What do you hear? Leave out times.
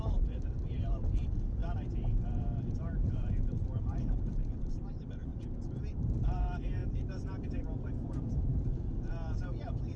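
Steady low road and engine rumble inside a car's cabin at highway speed, with faint, indistinct talking in the background.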